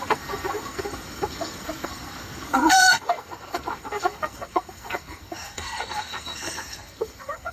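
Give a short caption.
Ko Shamo chickens crowing and clucking.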